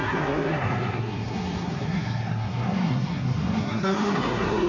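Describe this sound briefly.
Off-road prerunner race trucks running hard on a dirt track, their engines revving up and down in repeated rising and falling surges as they take turns and jumps.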